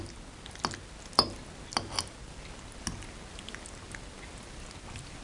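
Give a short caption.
Kitchen utensils clicking and tapping against dishware or a pan.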